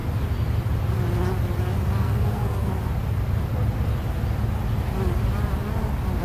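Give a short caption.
Carniolan honey bees buzzing at a hive entrance, individual bees flying past with a buzz that rises and falls in pitch, over a steady low hum.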